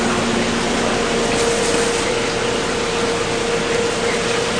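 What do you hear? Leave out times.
Steady electric hum and fan whir of equipment running inside a food truck's small kitchen.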